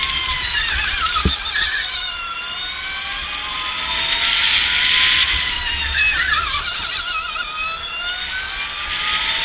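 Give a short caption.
Electric go-kart motors whining from the driver's kart and others on track, the pitch climbing and falling again and again as the karts speed up and slow for corners, over a low rumble from the tyres and chassis on concrete.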